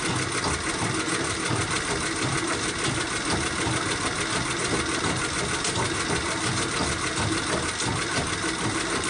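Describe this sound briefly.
Singer 201-2 sewing machine, converted to treadle drive, stitching steadily through fabric on its first test stitches.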